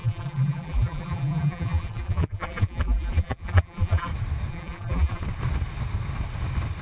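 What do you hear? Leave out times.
Rigid inflatable boat running at speed: a steady low rumble of engine, hull and rushing water, buffeted by wind on a microphone inside a waterproof camera housing.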